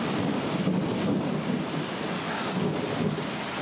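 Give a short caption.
Heavy rain pouring steadily.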